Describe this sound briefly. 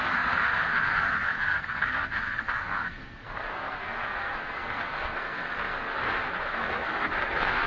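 Steady rush of wind on an action camera's microphone, mixed with mountain bike tyres running on asphalt during a fast road descent. It eases off briefly a few times.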